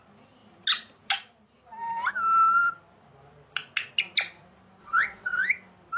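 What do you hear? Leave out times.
Indian ringneck parrot calling.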